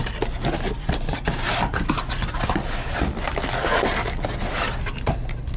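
Hands opening a cardboard trading-card box and handling the wrapped packs inside: papery rustling and crinkling with scattered light taps and clicks.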